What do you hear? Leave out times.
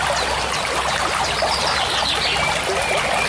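Steady trickling of running water, like a small stream.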